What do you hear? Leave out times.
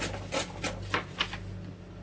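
Paper collage scraps and a glue brush handled on a journal page.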